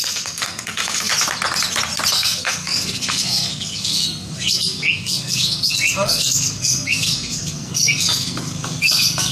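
Several caged lovebirds chattering: a dense run of rapid, shrill chirps, then from about four and a half seconds in, short rising chirps repeated roughly every half second over the chatter.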